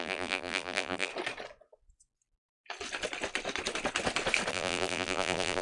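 G Fuel drink mix being shaken hard in a shaker cup: a rapid, even rattle of about ten strokes a second. It stops for about a second after nearly two seconds, then starts again.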